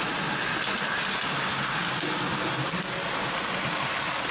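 00 gauge model train running on the layout's track: a steady rumble of wheels and motor, with a couple of sharp clicks about three seconds in.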